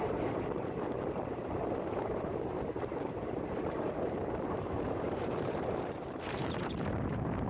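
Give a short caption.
Moving passenger train heard through an open carriage window: a loud, even rushing of track and wind noise, with wind on the microphone.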